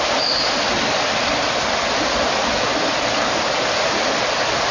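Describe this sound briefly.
Water fountain running: a steady, even rush of falling, splashing water.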